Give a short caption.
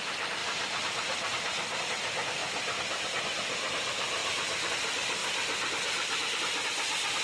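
Durango & Silverton narrow-gauge steam train crossing a steel truss bridge, its locomotive and coaches rumbling and clattering over the rails, over the steady rush of river rapids below.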